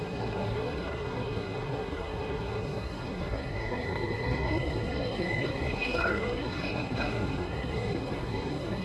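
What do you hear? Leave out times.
Light-rail tram running along its rails amid steady city traffic noise.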